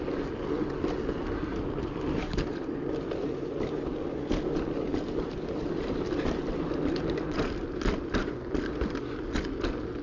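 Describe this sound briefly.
Bicycle riding along: a steady rush of tyre and wind noise.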